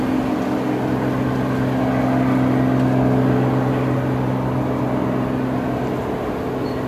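Helicopter in flight, moving away: a steady drone of rotor and engine with a low hum, gradually easing off over the last few seconds as it recedes.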